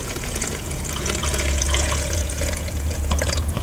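Fuel mix pouring into a chainsaw's fuel tank: a steady trickling pour with small drips.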